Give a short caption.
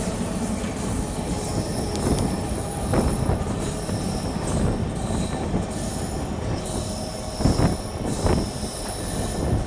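Passenger train running, heard from an open coach door: steady wheel and rail noise with wind.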